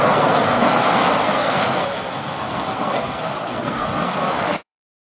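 Ocean surf washing in a steady rushing hiss that eases a little in the middle, then cuts off suddenly about four and a half seconds in, leaving silence.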